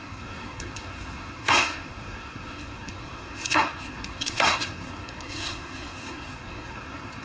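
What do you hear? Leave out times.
Chef's knife cutting an onion on a plastic cutting board: separate, irregular knocks of the blade hitting the board.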